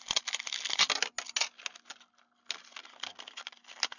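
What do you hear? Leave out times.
Toy blister packaging being opened by hand: the plastic bubble and card backing crinkling and crackling in irregular bursts.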